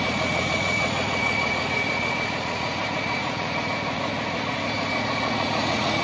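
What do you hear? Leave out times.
1998 Cummins ISB 5.9-litre 24-valve inline-six diesel running steadily on an engine test stand, with no revving, during a test run of the used engine.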